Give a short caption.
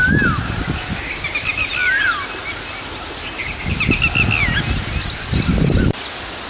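Several wild birds calling: a mix of short high chirps and repeated falling whistled notes, with intermittent low rumbles underneath.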